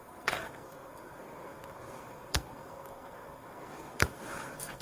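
A few sharp, irregular clicks and light scraping of a small metal pick tool working inside the end of a Traxxas Velineon brushless motor, prying out pieces of the old bearing stuck in the aluminum housing.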